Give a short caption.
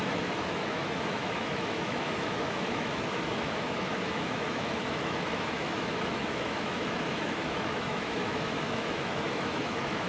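Steady rush of a fast-flowing stream over rocks, loud and unchanging.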